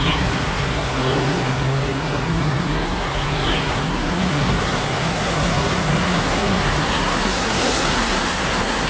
Birds singing, Wind, In the woods
Zoom H2n MS+XY
福建省, Mainland - Taiwan Border, 3 November 2014, 08:15